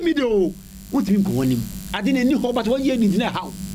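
Two men talking, with short pauses, over a steady low electrical buzz.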